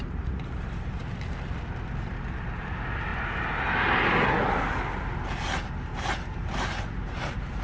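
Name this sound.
chewing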